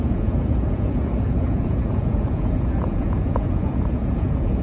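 Steady low rumble of an Airbus A319's IAE V2500 turbofans and rushing airflow, heard inside the cabin at a window seat during the descent to landing. A few faint clicks come about three seconds in.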